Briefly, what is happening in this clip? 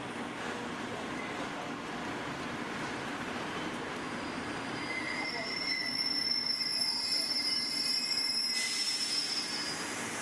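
Korail electric commuter train pulling into an underground station: a steady rumble of wheels on the rails.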